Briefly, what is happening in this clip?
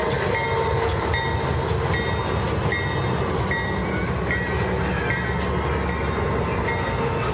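Diesel locomotive standing with its engine running, a loud steady rumble.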